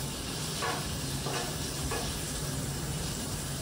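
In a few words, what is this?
frying meat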